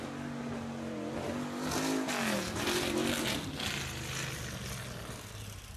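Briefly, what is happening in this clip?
Lola T70 Spyder's V8 engine driving past.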